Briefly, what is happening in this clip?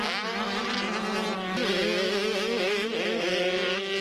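Pack of 85cc two-stroke motocross bikes racing, several engines overlapping and revving up and down as the riders shift and get on and off the throttle.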